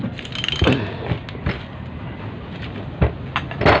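Metal tools and engine parts clinking and knocking: a few scattered taps, with one sharp knock near the end.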